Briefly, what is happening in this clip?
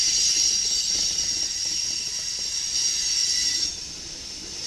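Freight train led by BNSF and KCSM locomotives rolling past on curved track: a steady high hiss of wheels on rail.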